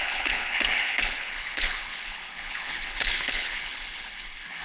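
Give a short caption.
Airsoft gunfire.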